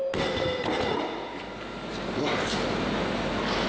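A 180 kg wooden strongman log with steel plates dropped from overhead onto foam crash pads: one heavy impact about a third of a second in, then a few smaller knocks as it settles.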